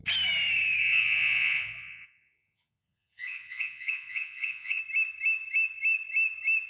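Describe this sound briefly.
Bird-of-prey calls: a long harsh scream falling in pitch.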